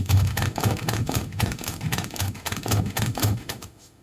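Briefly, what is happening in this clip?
A grey kneaded eraser scrubbed rapidly back and forth over a pencil sketch on sketchbook paper, lightening the drawing.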